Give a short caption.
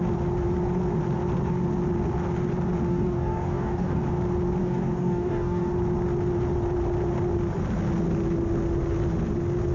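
Off-road race buggy's engine held at steady high revs at racing speed, over a constant rush of wind and dirt-track noise.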